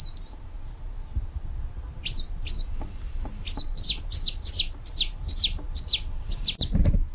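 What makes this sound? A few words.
quail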